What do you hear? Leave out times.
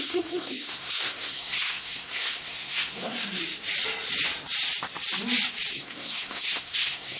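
Long-handled floor brush scrubbing a wet tiled floor in quick, even strokes.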